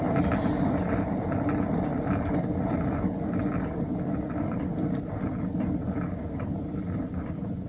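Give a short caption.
A painting turntable spinning with a steady rotating rumble that slowly fades as it slows.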